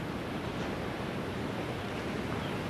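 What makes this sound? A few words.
ambient noise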